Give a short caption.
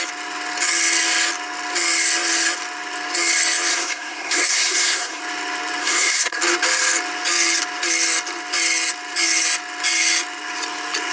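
Drill press running steadily as a Forstner bit bores into a walnut slab, in repeated bursts of cutting noise, one for each plunge of the bit.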